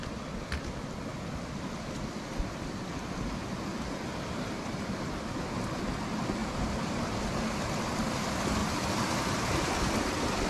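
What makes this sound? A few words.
stream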